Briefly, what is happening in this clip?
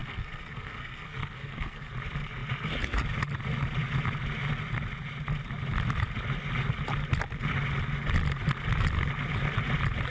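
Ski running fast over snow, heard through a camera mounted at the binding.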